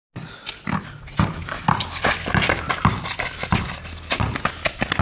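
Basketball dribbled on a concrete court, sharp bounces coming irregularly about every half second, with shuffling footsteps between them.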